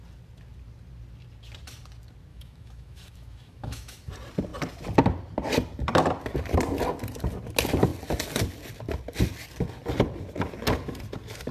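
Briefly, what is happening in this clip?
Trading-card boxes being handled and their silver foil packs torn open by hand.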